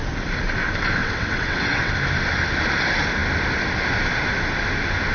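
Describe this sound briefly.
Pickup truck driving through a shallow pond.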